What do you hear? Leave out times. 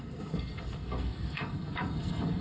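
Sharp knocks of a hammer on metal as a steering rack is worked into place.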